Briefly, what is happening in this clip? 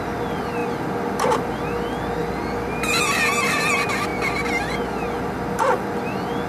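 Squeaky HPLC sample pump running through its repeating cycle.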